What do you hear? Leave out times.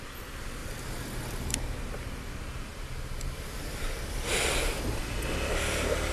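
Motor scooter riding at low speed through traffic: its engine running with a steady rumble of road and wind noise at a helmet-mounted microphone.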